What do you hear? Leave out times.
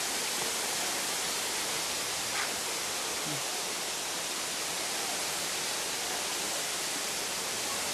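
Kintampo waterfall: a steady, even rush of falling water.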